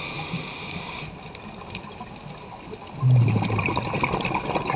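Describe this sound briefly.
Scuba diver breathing through a regulator underwater, heard close up.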